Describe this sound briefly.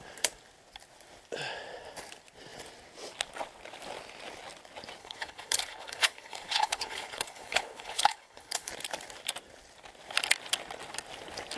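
Dead, dry lower branches of spruce and balsam fir being snapped off and gathered by hand: a scattered series of sharp twig cracks and crackles over brushing and rustling through the branches, with some footsteps in snow.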